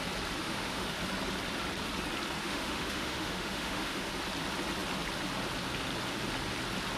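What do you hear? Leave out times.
Small cascade of water spilling over rocks into a still pool, a steady, even rush of water.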